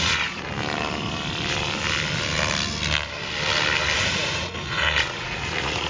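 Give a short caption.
Electric SAB Goblin 630 RC helicopter flying 3D aerobatics: a continuous whine and whirr from its motor and rotor blades that swoops up and down in pitch again and again as it manoeuvres and passes.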